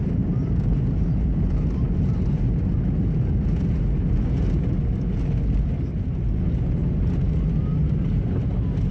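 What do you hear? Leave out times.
Steady loud rumble in the cabin of a Boeing 737-900 twin-jet as it comes in to land, from its engines and rushing air.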